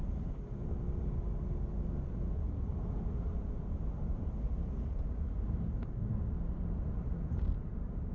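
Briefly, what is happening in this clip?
Alfa Romeo Giulia Quadrifoglio's twin-turbo V6 engine running under way, heard from inside the cabin over a steady low road and tyre rumble. The engine note rises and falls several times as the car drives on.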